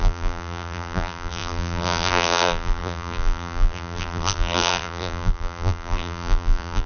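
Close-up eating sounds from a matcha ice cream cone: soft chewing and small mouth clicks, with two louder mouth noises, each about half a second long, about two and a half and four and a half seconds in.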